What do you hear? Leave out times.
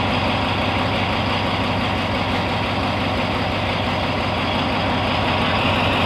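Alsthom AHK diesel-electric locomotive's diesel engine idling with a steady, loud drone.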